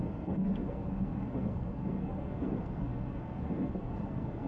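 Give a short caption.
JR Central Series 383 tilting electric multiple unit running at speed, heard from inside the leading car: a steady low rumble of wheels on rail.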